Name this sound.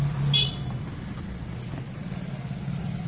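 vehicle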